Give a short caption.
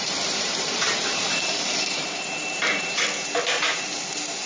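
Automatic submerged arc welding carriage running along a steel main beam.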